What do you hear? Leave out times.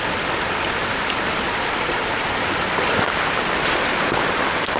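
Steady rush of running water from a mountain stream, with a few scattered light clicks over it.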